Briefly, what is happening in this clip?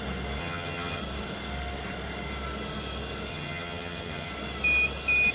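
SupNIR portable near-infrared analyzer running steadily as it measures a sample, a continuous motor hum with a faint high whine.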